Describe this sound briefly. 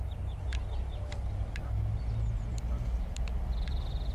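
Scattered short high bird chirps and two rapid trills.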